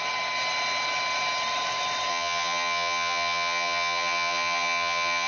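Steady hiss with a constant high-pitched whine from a small electric appliance running, with no change in pitch or level.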